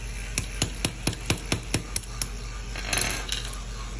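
Small jeweller's hammer tapping about nine times in quick succession, roughly four taps a second, to drive a pin out of a metal watch band link in a plastic holder block. A brief metallic rattle follows about three seconds in.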